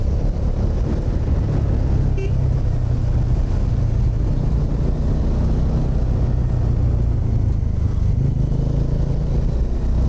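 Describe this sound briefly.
Bajaj Dominar 400 motorcycle's single-cylinder engine running steadily while the bike is ridden along the road.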